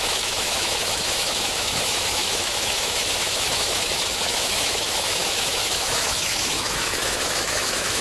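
Engine running steadily with a low rumble.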